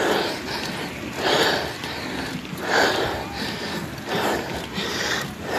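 A man breathing hard while pedalling a bicycle, a soft huff of breath about every one and a half seconds: the laboured breathing of a tired rider.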